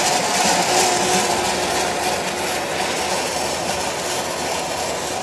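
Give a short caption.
RF030-080-100 rollform line for CD drywall profiles running, steel strip feeding through its forming rolls: a steady mechanical clatter and rumble.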